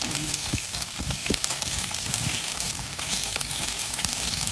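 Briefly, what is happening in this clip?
Water poured gently from a jerrycan into a plastic basket, splashing and draining through the mesh as it carries catfish fingerlings out with it; a steady pouring and trickling sound.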